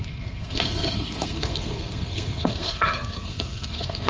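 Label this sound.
frying food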